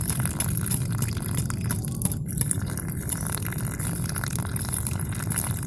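Water from a homemade water pump's outlet pipe pouring steadily into a muddy puddle, splashing and trickling.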